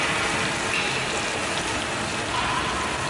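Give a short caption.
Milling cutter on a large gantry milling machine cutting a metal CNC router frame under a spray of coolant. It makes a steady, loud mechanical grinding clatter with the hiss of the spray and a faint whine that comes and goes.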